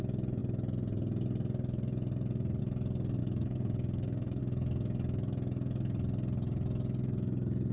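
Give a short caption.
Engine of a bangka outrigger boat running steadily under way, one unchanging low note.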